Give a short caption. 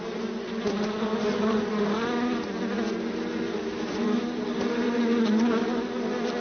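A swarm of bees buzzing.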